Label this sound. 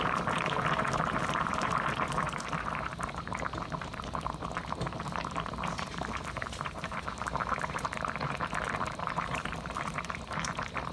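boiling stew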